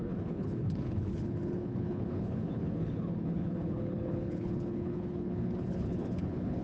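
Vehicle engine running with a steady, even hum at cruising speed, mixed with road and wind noise, heard from on board the moving vehicle.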